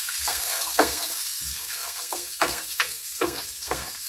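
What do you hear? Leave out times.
Onions frying in a nonstick pan with a steady sizzle.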